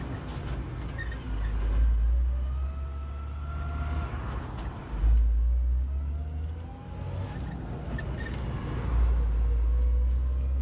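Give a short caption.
MB-trac 1300 tractor's six-cylinder diesel engine, heard from inside the cab while driving on the road. Its pitch climbs several times and falls back in between, as when pulling up through the gears, with a strong low drone underneath.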